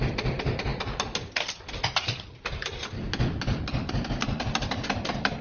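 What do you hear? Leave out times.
Club hammer striking a steel cold chisel in quick, repeated blows, chipping old ceramic wall tiles and their mortar bed off a masonry wall.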